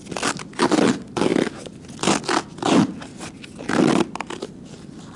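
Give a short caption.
Gauze bandage being wrapped around a hand and torn: a string of short, irregular rasping tearing sounds.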